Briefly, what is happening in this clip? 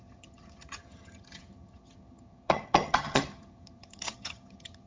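Two eggs cracked on the rim of a porcelain bowl.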